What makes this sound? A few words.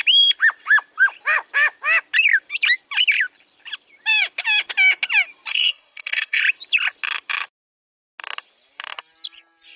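bird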